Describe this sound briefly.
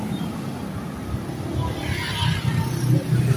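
Motorcycles and motorcycle tricycles passing close by, their engines swelling and fading.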